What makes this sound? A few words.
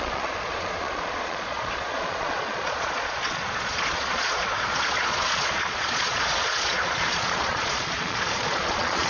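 ocean waves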